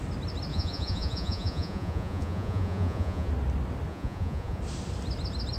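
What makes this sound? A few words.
songbird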